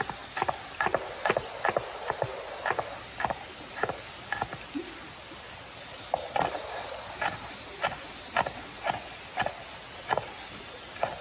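Chef's knife chopping red chillies on a wooden cutting board: quick knocks of the blade on the board, about three a second at first. After a short pause the knocks come slower and more spaced out, one of them much louder than the rest.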